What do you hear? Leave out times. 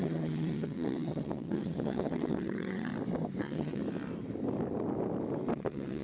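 Motocross bike engine revving hard around a dirt track, its pitch climbing and dropping again and again with throttle and gear changes.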